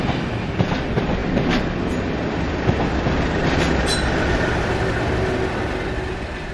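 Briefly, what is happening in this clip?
Pair of Class 37 diesel locomotives, English Electric V12 engines running, passing with a train while the wheels click over the rail joints.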